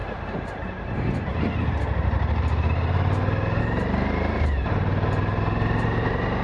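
Suzuki V-Strom 1000's V-twin engine accelerating. It gets louder about a second in, and its pitch climbs. Just under five seconds in it drops briefly for an upshift, then climbs again in the next gear.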